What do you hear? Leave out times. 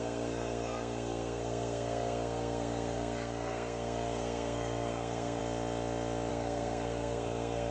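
Kobalt 8-gallon electric air compressor switched on and running steadily, its motor and pump filling the tank with air, a loud steady hum.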